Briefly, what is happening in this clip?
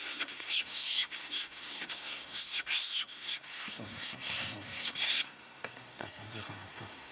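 A blade scraping along a stalk of green bamboo, shaving it into fine fibres in quick repeated strokes.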